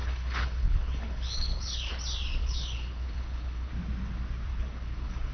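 A songbird calling: four quick whistled notes, each sliding downward, about one and a half seconds in. Footsteps on a gravel path near the start, over a steady low rumble.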